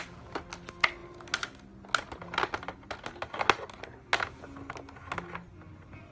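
Hard plastic parts of a Nerf Modulus blaster and its accessories being handled and fitted together: a string of irregular sharp clicks and knocks.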